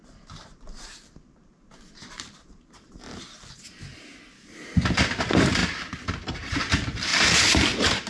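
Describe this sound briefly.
Work-handling noises.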